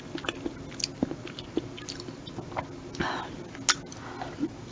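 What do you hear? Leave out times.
Close-miked chewing and wet mouth sounds of someone eating rose cream tteokbokki, the chewy rice cakes in a creamy sauce, with small irregular clicks as a wooden skewer picks at the pan and plate. A faint steady hum lies underneath.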